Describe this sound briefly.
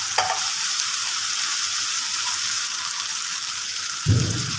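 Shallots and tomatoes sizzling in oil in a metal kadai, a steady hiss, while a wooden spatula stirs and scrapes the pan with scattered clicks.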